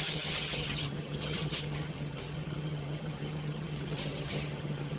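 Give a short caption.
Paper-and-plastic packet of breading mix crinkling and rattling as it is shaken and tapped over a plastic container, the dry powder hissing out.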